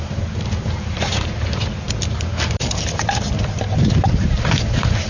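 Scattered small clicks and snaps as red chillies are broken up and dropped, along with garlic cloves, into a wooden mortar. A few louder knocks come about four seconds in.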